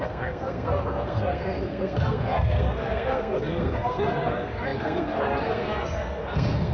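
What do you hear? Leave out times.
Balls bouncing on a hardwood gym floor with indistinct players' voices and chatter, echoing in a large gymnasium.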